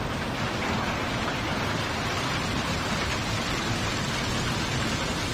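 Heavy thunderstorm rain coming down on a gravel lot, a steady, dense hiss.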